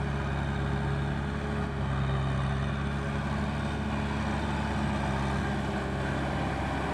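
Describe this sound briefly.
Farm tractor's diesel engine running steadily while pulling a loaded trailer.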